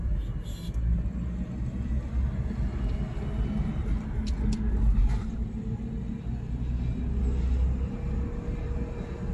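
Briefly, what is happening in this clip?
Car engine and road noise heard from inside the moving vehicle's cabin: a steady low rumble.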